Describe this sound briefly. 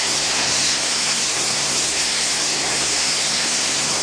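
Bottle conveyor and rotary filling-and-capping machine running.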